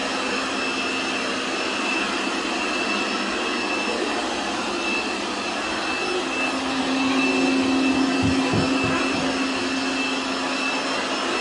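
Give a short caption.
Lubluelu robot vacuum cleaner running as it cleans a tile floor: a steady whirring with a constant high whine, and a lower hum that drops away and returns a few times.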